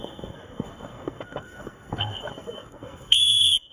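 One short blast of a coach's whistle near the end, a steady high tone about half a second long, the signal for the next child in the relay to set off running. Throughout, voices murmur and there are small knocks and scuffs from the children.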